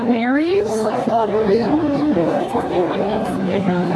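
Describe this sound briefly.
Crowd chatter: many voices talking at once and overlapping, with a nearer voice standing out now and then.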